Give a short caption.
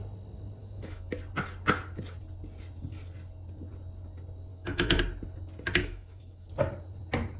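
Silicone spatula scraping and knocking against a plastic mixing bowl and the rim of a glass baking dish as the last of the cake batter is cleared out, in scattered sharp clicks.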